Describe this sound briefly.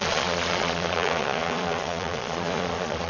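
Thunderstorm: heavy rain falling steadily.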